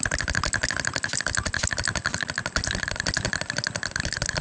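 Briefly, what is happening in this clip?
ASMR mouth sounds close to the microphone: a fast, unbroken run of wet tongue-and-lip clicks.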